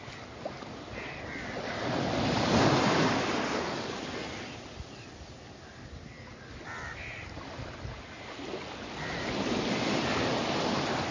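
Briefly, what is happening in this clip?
Small waves breaking and washing up a sandy beach in the shallows.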